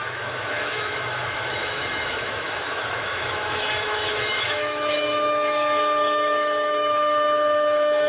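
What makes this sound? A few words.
CNC router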